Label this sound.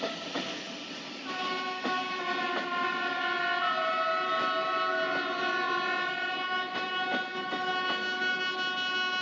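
train horn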